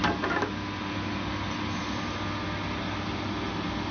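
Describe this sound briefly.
Soukup Crafter window-and-door machining centre running, a steady mechanical hum with several steady tones, while it machines a timber window part.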